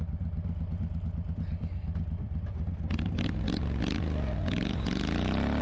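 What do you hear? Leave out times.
Wheel Horse garden tractor engine running steadily under load, with scattered knocks and clatter from the machine bouncing over rough snow.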